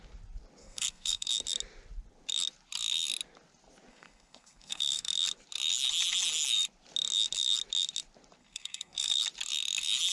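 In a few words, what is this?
fly reel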